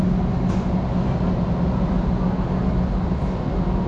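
Steady low hum and rumble of a large warehouse store's background noise, with a couple of faint clicks.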